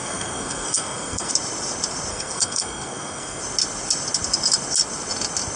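Butterfly knife (balisong) being handled and opened by hand: a dozen or so sharp metallic ticks and clacks from its latch and handles, in irregular groups, the loudest at the start, about a second in and about five seconds in.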